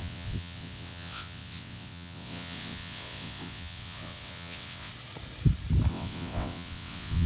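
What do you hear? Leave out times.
Raw pork chops sizzling steadily on a hot grill grate as they are laid down one after another, with occasional short metallic clicks of tongs against the grate.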